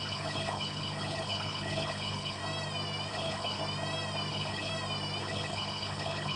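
Hoover Dynamic Next washing machine spinning its drum on a 400 rpm delicates spin: a steady motor hum under a high whine that wavers up and down in pitch about once a second.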